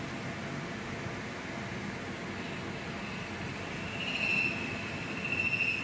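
Steady hum of workshop machinery. A little past halfway a high-pitched whine from the high-frequency PVC welding machine comes in for about two seconds. It is loudest at its start and again near its end.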